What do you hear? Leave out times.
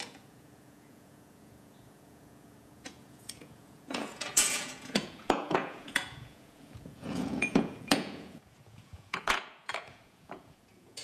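Metal clicks and clanks of a scissor-type pipe bender being worked and opened to free a bent copper pipe.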